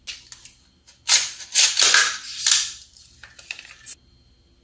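Handling noise of an AR-15-style rifle being turned over in the hands: a cluster of sharp clicks and rattles from about one and a half to three seconds in, with a few lighter clicks before and after.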